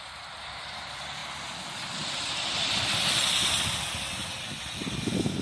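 Intercity coach bus driving past close by, its engine and tyre noise swelling to a peak about two and a half to three and a half seconds in, then easing as it pulls away. Irregular low rumbling near the end is the loudest part.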